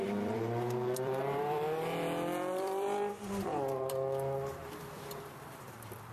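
A car engine revving up under hard acceleration, its pitch rising for about four seconds. After a brief drop about three seconds in it rises again, which fits a gear change, and then it fades as the car pulls away.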